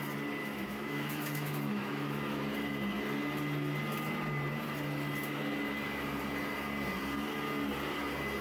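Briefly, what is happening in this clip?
Sanitaire SC899 direct-air commercial upright vacuum running on carpet.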